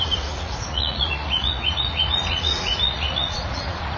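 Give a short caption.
Open-air field ambience with a steady low rumble of wind on the microphone.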